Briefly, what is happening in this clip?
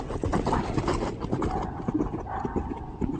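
Hoofbeats of a Trakehner gelding cantering on sand arena footing, to and over a low fence.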